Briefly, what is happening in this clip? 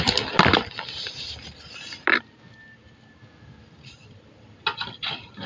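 Dry cement being crushed by hand in a bucket: a gritty rustle of powder.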